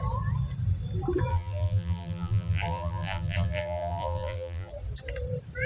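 Plastic bottle handled and its cap twisted, with a cluster of sharp clicks about three seconds in, over a steady low rumble. A short run of chirps comes near the end.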